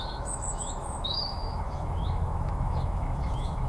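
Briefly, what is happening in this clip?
Birds chirping and calling throughout.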